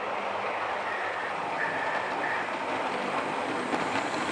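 Model railway train running along the track: a steady rolling noise with a faint high squeal about a second in and light clicks near the end.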